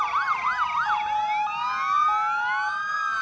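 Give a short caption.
Several emergency-vehicle sirens sounding at once, their overlapping wails and yelps rising and falling in pitch, with steady horn blasts mixed in.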